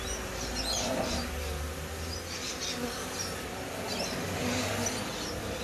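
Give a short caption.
Honeybees buzzing steadily, their wingbeats making a hum of several held tones, with a low rumble coming and going underneath.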